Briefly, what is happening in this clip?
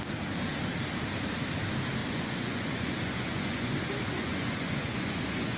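Steady rush of a muddy flash flood pouring down a rocky gully, an even unbroken water noise.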